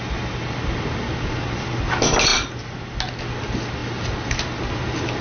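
A metal measuring spoon clattering against a bowl: one short, loud clink-and-scrape about one and a half seconds in, followed by a few light clicks of the spoon and the small extract bottle being handled.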